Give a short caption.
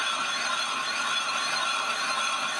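Metal lathe turning a cast brake drum, the cutting tool machining its inner bore with a steady high-pitched ringing tone over the machine's running noise.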